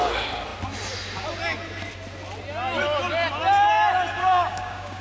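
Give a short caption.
Men's voices shouting on a football pitch in three bursts.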